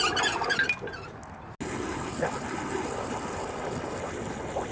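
A high, wavering animal call that ends about a second in; after a cut, a steady rush of running water, as from a hose filling an automatic livestock waterer.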